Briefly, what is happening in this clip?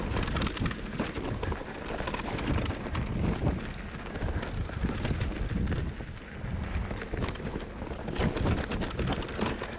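Mountain bike ridden fast down a rough dirt trail: continuous tyre rumble on the dirt with frequent knocks and rattles from the bike over bumps and roots, rising and falling in loudness.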